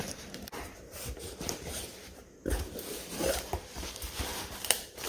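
A cardboard shipping box being opened by hand and its contents handled: irregular scraping and rustling of cardboard and wrapping, busier in the second half, with one sharp click near the end.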